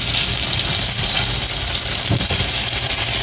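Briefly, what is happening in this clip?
Sotteok skewers, rice cake and sausage, frying in a small nonstick pan on a gas stove.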